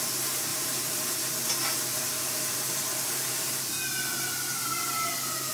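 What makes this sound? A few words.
water tap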